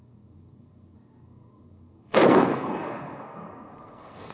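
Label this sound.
rifle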